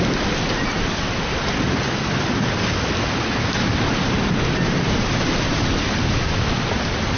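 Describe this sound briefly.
A nature ambience of steady rushing water, with a low rumble underneath that swells and eases.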